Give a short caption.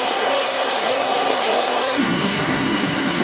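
Steady, loud rushing noise of workshop machinery, air- or motor-driven.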